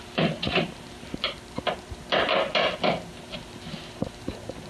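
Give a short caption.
Screwdriver backing screws out of a photocopier's control panel: faint, irregular small clicks and squeaks of the driver tip and screw turning.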